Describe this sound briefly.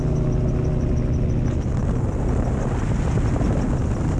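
Gyroplane engine and propeller running steadily in flight, with loud wind rushing over the open cockpit.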